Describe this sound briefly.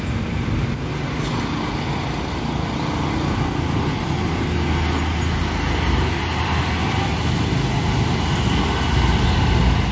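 Intercity bus engine running as the bus pulls through a road junction, over a steady rumble of road traffic.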